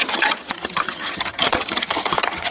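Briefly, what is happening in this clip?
Cardboard and clear plastic toy packaging being worked open by hand: irregular crinkling, tearing and sharp crackles, with no steady rhythm.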